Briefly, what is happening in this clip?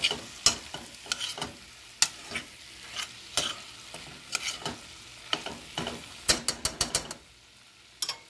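A metal spoon stirs chicken pieces through a thick masala in a stainless steel pot, knocking against the pot's sides and bottom again and again over a steady sizzle of frying.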